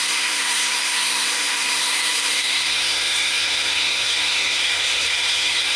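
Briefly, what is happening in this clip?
Electric drill spinning a G309 brushless tractor generator (MTZ/YuMZ type) at steady speed, a loud even whine over hiss.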